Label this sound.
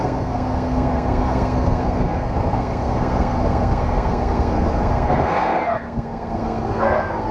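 motorcycle engine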